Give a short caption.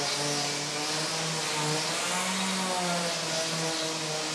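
Random orbital sander running steadily on plywood boards with 220-grit paper.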